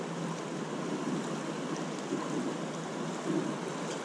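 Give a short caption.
A creek running fast and choppy over rocks, swollen by a sudden flood rise: a steady rush of water.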